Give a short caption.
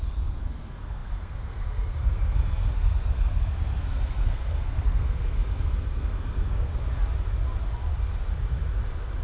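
Airbus A320-family airliner's jet engines running at taxi power as it turns onto the runway: a steady low rumble with a faint whine.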